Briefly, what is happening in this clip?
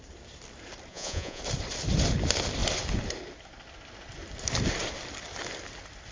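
Airsoft rifle firing full-auto.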